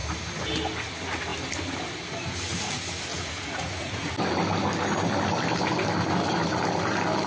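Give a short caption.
Curry simmering and bubbling in a karahi, with a spatula scraping and clinking against the pan.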